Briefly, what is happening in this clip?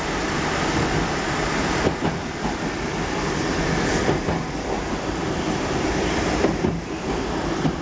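81-765.2 metro train running at speed, heard from inside the passenger car: a steady, loud rumble of wheels on rails, with irregular clacks over rail joints.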